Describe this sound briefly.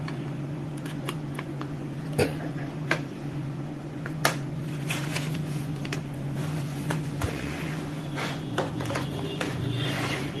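Scattered light clicks and taps of a laptop hard drive being handled and plugged into a USB adapter.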